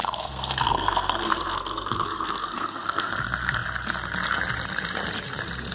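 Milk poured in a steady stream into a stainless steel tumbler, splashing and frothing, with a pitch that rises slowly as the tumbler fills. It stops near the end.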